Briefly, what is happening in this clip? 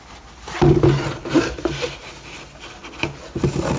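Unboxing handling noise: a cardboard shoebox and tissue paper rustling and scraping, with scattered sharp taps and knocks as the box and leather loafers are set down on a wooden desk.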